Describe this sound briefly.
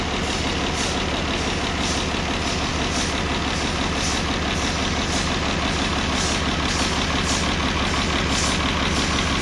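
Sawmill band saw machinery running steadily.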